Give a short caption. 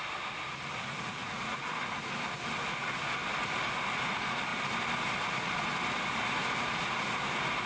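Boeing 777 in flight heard from outside the fuselage: a steady rush of airflow with the jet engines' drone and whine, growing gradually louder.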